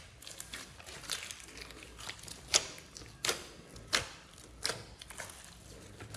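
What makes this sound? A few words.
slime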